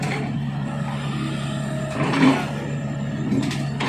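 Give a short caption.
Hitachi Zaxis 110 excavator's diesel engine running steadily while the boom and arm swing. A few sudden knocks and clanks stand out.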